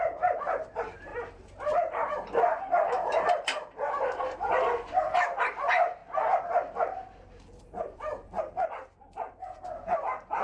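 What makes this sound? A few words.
dog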